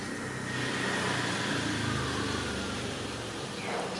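Low rumble of a motor vehicle going past, swelling around the middle and fading with a faint falling whine.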